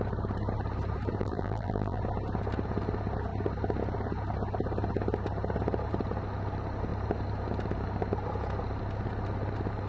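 Cessna 172N's Lycoming four-cylinder engine and propeller running at low taxi power, heard as a steady drone inside the cockpit.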